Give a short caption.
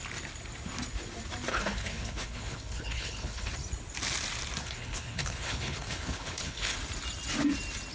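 Scattered light clicks and knocks over a low steady background.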